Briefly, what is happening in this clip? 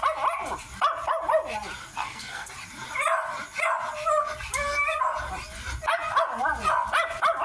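Miniature dachshund puppies, about eight weeks old, whining and yipping in squeaky, wavering calls almost without pause while they eat, with small clicks and smacks of their feeding in between.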